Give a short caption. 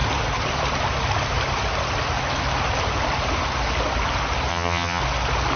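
Small creek flowing steadily, an even rushing babble of water, with a low steady hum underneath.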